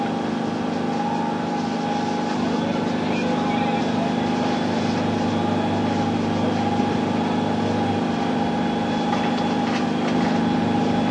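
A small engine running steadily at a constant speed, with a steady high tone over its drone.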